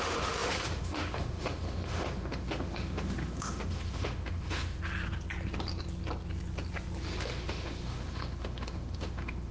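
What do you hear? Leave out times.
Tortilla chips dipped in guacamole being bitten and chewed close to the microphone.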